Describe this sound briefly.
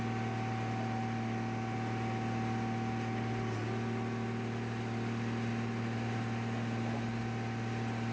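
Car crusher's engine, which drives its hydraulic pump, running steadily at a constant speed with a steady hum and no change in pitch.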